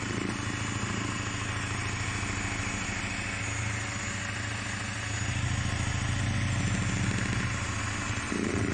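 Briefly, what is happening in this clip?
Electric hand mixer running, its beaters whipping hot dissolved jelly into a pink foam in a plastic bowl.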